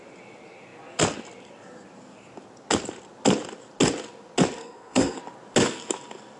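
A chunk of brick smashing down on a Furby toy: one blow, then, after a pause, six quick blows about half a second apart.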